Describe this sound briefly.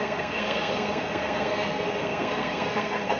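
Freight train's coal hopper cars rolling past close by: steady noise of steel wheels on rail.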